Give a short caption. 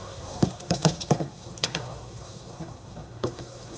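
Batter sizzling in a hot Hong Kong egg-waffle iron.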